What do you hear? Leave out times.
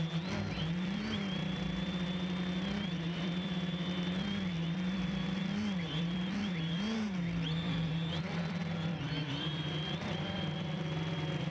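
Quadcopter drone's electric motors and propellers buzzing loudly, heard close up from on board, the pitch swooping up and down several times as the throttle changes during takeoff and flight.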